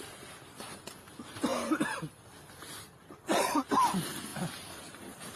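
Two short vocal sounds from a person, a little under two seconds apart, the second starting sharply; they are not clear words.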